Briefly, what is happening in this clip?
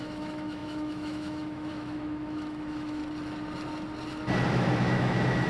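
New Holland FR 8900 self-propelled forage harvester chopping maize and blowing it into a trailer, alongside an MB-trac tractor running. The engines give a steady, heavy drone, and its pitch and loudness jump abruptly a few times.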